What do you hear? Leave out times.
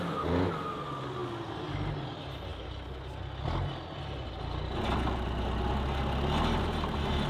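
Heavy off-road trial truck's diesel engine working hard, its revs rising and falling several times, with occasional knocks.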